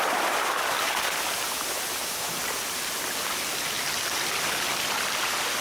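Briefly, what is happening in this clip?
Ocean surf.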